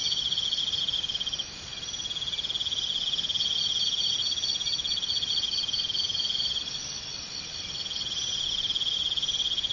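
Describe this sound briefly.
Chorus of chirping insects: several overlapping pulsing trills that start and stop at different times.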